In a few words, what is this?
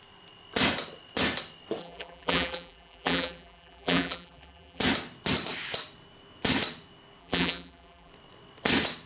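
airgun valve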